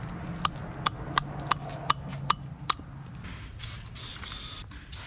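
A run of about seven sharp clicks, roughly two a second, then an aerosol spray can hissing in short bursts about four seconds in.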